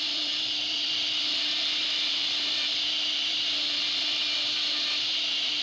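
CNC router spindle running, its cutter carving a row of bead moulding into a wooden door panel: a steady high hiss from the cutter in the wood over a steady hum.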